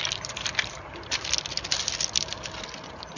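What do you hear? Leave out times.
Footsteps crunching on a pebble and shingle beach, a dense run of irregular crunches from several walkers, over a low steady rumble.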